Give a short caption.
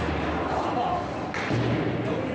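Ice hockey play on a rink.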